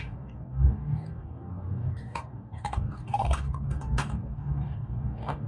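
Eating at a table: scattered clinks of a spoon and fork against a china plate, mixed with the crunching of krupuk crackers being bitten and chewed.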